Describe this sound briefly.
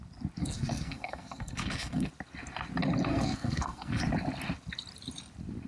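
Irregular rustling, scuffing and crackling of jacket fabric rubbing on a chest-mounted camera as the wearer leans over the water, with a few dull bumps and soft splashing from hands holding a walleye in the river.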